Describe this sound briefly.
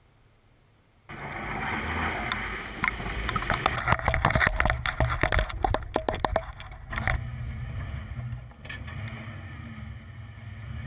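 1992 Ford F150's 5.0L V8 running at low speed as the truck crawls a dirt trail, heard from a microphone mounted low on the body near a wheel, with wind and tyre rumble.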